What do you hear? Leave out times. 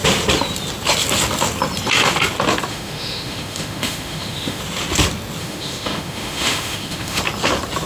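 Graco Modes 3 Lite DLX stroller being handled: scattered plastic and metal clicks and knocks as the seat is unlatched and lifted off the frame, with fabric rustling.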